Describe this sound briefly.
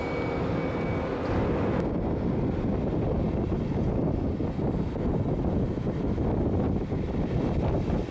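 Regional train of n-Wagen (Silberling) coaches heard from a coach window, with steady wheel and rail running noise.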